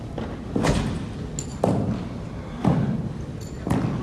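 Sharp thumps and knocks about once a second from an armed color guard's drill movements: boots striking the floor and rifles being handled. A faint metallic ring comes between the knocks.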